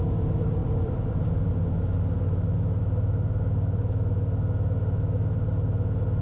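Allis-Chalmers 7095 tractor's engine running steadily under load while it drives a pull-type forage harvester chopping hay, heard from inside the insulated cab as a steady low hum.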